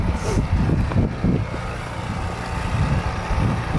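Wind buffeting a handheld camera's microphone: an irregular low rumble that swells and fades, with a couple of brief bumps from the camera being handled.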